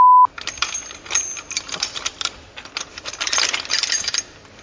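A steady censor beep cuts off about half a second in, followed by a run of light metallic clinks and rattles of tools and bolts at work on an engine and its engine stand.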